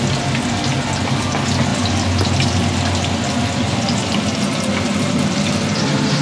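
Flour-coated chicken wings deep-frying in a wok of hot sunflower oil: a steady sizzle with many small crackling pops.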